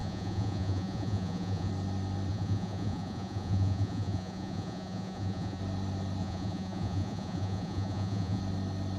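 Compressor of a BougeRV 23-quart 12-volt fridge/freezer running: a steady, fairly quiet hum.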